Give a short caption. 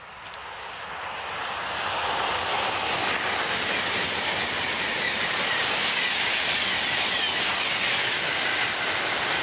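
SNCF TGV high-speed train passing at speed: a loud, steady rush of wind and wheel noise.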